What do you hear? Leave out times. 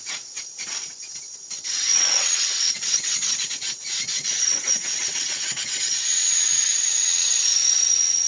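Steam-cleaning extractor's vacuum hose and hand tool drawing air and water over upholstery and a rug: a high suction hiss with whistling tones, cutting in and out many times.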